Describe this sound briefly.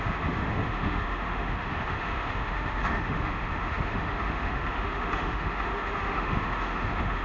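Farm tractors' diesel engines running steadily.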